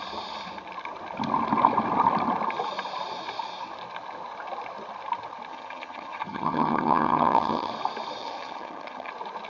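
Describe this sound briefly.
A scuba diver breathing through a regulator, heard underwater: gurgling bursts of exhaled bubbles.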